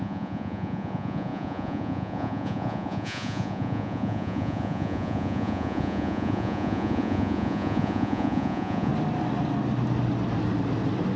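British Rail Class 04 diesel shunter 04110 approaching slowly and drawing alongside, its Gardner eight-cylinder diesel engine running steadily and getting louder as it nears. A brief hiss about three and a half seconds in.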